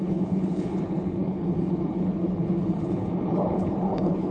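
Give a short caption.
A steady low mechanical hum, like an engine running.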